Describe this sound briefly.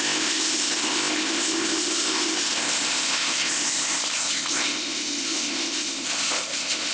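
A machine running with a steady hum under a loud hiss.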